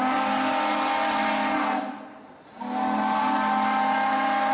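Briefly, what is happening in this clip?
Steam locomotive whistle blowing a chord of several tones.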